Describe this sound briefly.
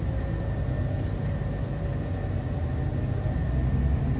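Interior ride noise of a Scania L94UB bus under way: the rear-mounted diesel and ZF Ecomat automatic gearbox running, with steady road rumble and body rattles.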